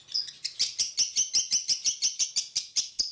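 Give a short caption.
Male lovebird in breeding condition singing.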